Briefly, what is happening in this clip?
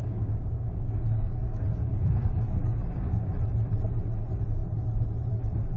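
Steady low rumble of a Dodge Nitro driving, heard inside the cabin: engine and tyre noise on a snowy highway.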